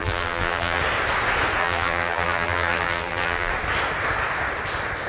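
Audience applauding, steady at first and then dying away near the end.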